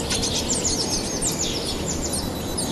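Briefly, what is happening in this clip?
Small songbirds chirping and twittering: a dense, continuous run of short, high calls.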